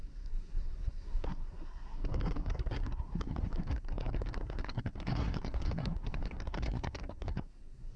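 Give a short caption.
Heavy wind buffeting on the microphone through the Ford Fiesta's open front windows, over its four-cylinder engine accelerating and easing off on an autocross course. The buffeting drowns most of it.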